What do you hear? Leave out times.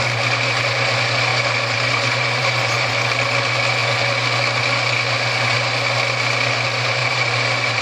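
Metal lathe switched on, its spindle and chuck running steadily with a motor hum and a high whine.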